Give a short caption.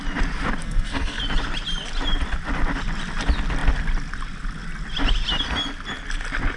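Wind rumbling on a chest-mounted camera's microphone, with handling knocks and rustles from the angler moving about.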